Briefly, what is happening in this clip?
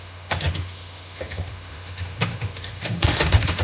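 Typing on a computer keyboard.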